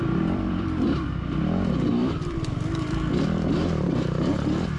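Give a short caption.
Dirt bike engine revving up and down as it is ridden.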